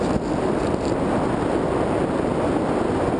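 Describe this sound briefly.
Airflow rushing over the microphone of a camera mounted on a flying model plane: a loud, steady, even rush of noise, broken by a few brief clicks.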